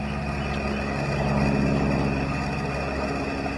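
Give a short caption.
Steady engine-like hum of a motor running, its low pitch shifting slightly now and then.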